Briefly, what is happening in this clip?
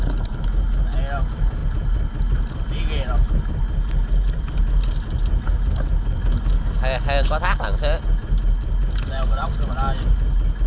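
A boat's engine running steadily, a continuous low rumble, with people talking in the background.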